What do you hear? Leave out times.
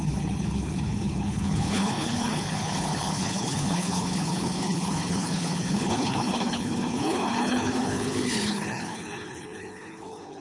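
Two drag-racing cars' engines running loud and steady at the starting line.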